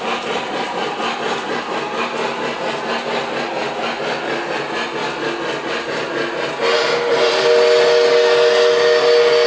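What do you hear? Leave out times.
A model train's running sounds: a steady rumble with an even clicking beat.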